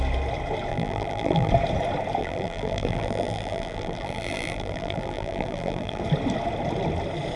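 Muffled underwater sound: a dull, even rumble of water moving past the recorder with bubbling from the scuba divers' exhaled air, including a short hissing burst of bubbles about four and a half seconds in.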